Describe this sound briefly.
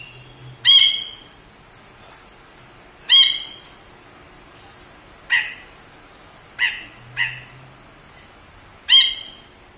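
Caged brinji kelabu, a Hemixos bulbul, calling.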